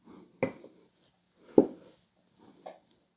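A few light knocks and clicks from handling metal engine parts on a workbench, the two loudest a little over a second apart.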